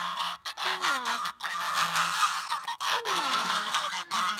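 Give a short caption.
A flock of Sebastopol geese honking loudly and continuously, several calling over one another, with a couple of lower drawn-out falling calls among them.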